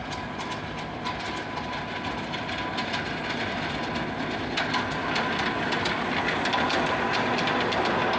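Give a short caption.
Miniature ride-on railway train rolling past, its wheels clicking sharply over the rail joints.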